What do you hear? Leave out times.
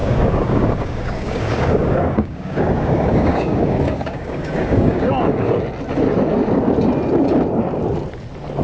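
Chevrolet Silverado 1500 ZR2 AEV Bison pickup driven hard up a steep gravel hill in two-wheel drive, engine revving in surges as the tyres spin and throw gravel. Wind buffets the microphone.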